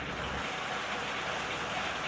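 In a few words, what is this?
locomotive horn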